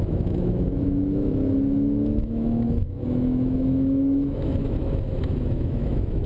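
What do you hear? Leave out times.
Porsche 911 Carrera S flat-six engine heard from inside the cabin, pulling hard on a track lap. Its note climbs under acceleration and drops sharply at gear changes several times, with stretches where it eases off the throttle for corners.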